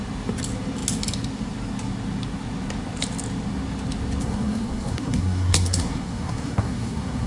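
Small scattered clicks and scrapes of multi-tool pliers gripping and prying at a USB-C plug's metal shell and plastic housing, over a low steady hum.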